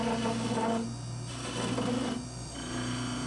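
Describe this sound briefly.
Wood lathe running with a steady hum while a hand-held turning tool cuts the spinning wood.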